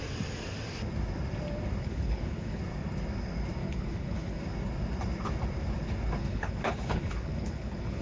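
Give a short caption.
Steady low rumble of cabin noise aboard an Airbus A220-300 parked at the gate during boarding, with passengers' voices in the background.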